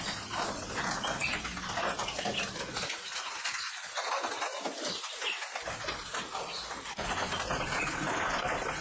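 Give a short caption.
Cast-iron drill press vise being handled on a wooden stool top.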